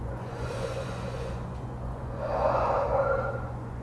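A man breathing out once, a faint breathy exhale lasting about a second, starting about two and a half seconds in, over a steady low hum.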